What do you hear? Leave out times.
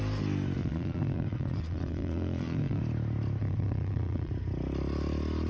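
125 cc dirt bike engine being ridden hard, its pitch climbing and dropping again and again as the throttle is opened and closed.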